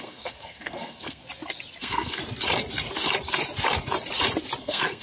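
Hand-milking a cow: jets of milk squirting from the teats into a steel bucket in a steady rhythm, about three squirts a second, fainter in the first two seconds.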